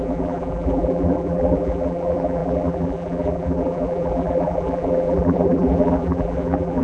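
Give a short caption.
Low-flying firefighting aircraft.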